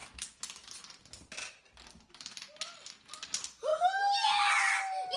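A chain of wooden domino blocks toppling one into the next: a rapid run of light wooden clicks for about four seconds. Then a child lets out a long, loud scream of delight, the loudest sound.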